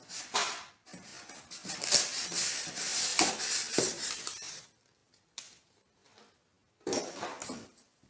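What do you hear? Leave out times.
Plastic wrapping and styrofoam packing rustling and crinkling in irregular bursts while an espresso machine is unpacked, with light metallic clinks from the steel portafilter and filter baskets.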